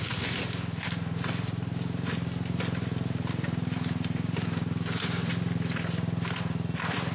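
Small off-road engine, most likely the rolled quad bike's, idling steadily, with scattered clicks and scrapes of stones and footsteps on the dirt slope.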